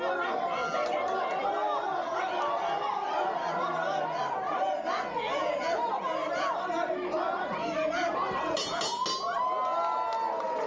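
Boxing crowd shouting and talking over one another, a dense, steady din of many voices, with a short high rattle about eight and a half seconds in.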